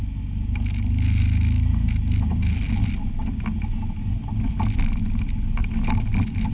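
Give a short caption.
Side-by-side UTV engine running at low trail speed, a steady low rumble, with the machine rattling and knocking as it crawls over rocks and bumps.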